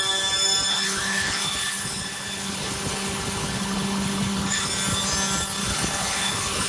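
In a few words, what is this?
tenon machine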